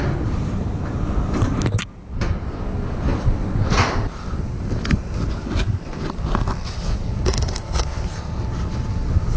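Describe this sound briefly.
Footsteps and irregular knocks of people climbing stairs, over a steady rumble and rustle from a body-worn camera jostled by the climber's movement.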